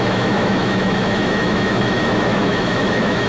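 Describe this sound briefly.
Jet aircraft noise in high-speed flight past the critical Mach number, the point where the aircraft begins to buffet. It is steady and rushing, with a constant high whine over a low hum.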